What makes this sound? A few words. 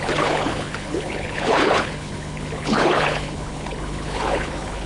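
water splash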